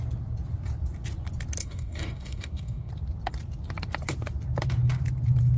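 Chickens pecking dried mealworms from an open palm: scattered sharp beak clicks, with one louder snap about two-thirds of the way through. A low steady hum runs underneath and grows louder about four and a half seconds in.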